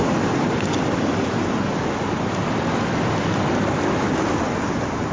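Sea surf washing on a beach: a steady rushing noise, with a faint click or two about half a second in.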